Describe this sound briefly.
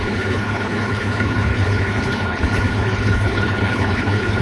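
Steady background hum and hiss with a thin constant high tone, and no distinct events.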